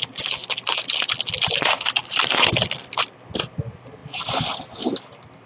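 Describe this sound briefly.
Foil wrapper of a Topps baseball card pack crinkling as it is torn open by hand.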